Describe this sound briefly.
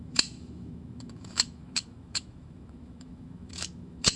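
Gas-powered airsoft race pistol firing single shots.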